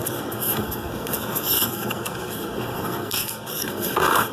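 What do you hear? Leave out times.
Hands pressing and rubbing blue painter's tape down onto a wooden board, a quiet run of rustles and scuffs.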